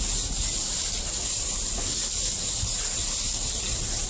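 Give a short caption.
A hand kneading and squeezing flour dough in a stainless steel bowl: soft, irregular rubbing and scraping strokes, over a steady high-pitched background hiss.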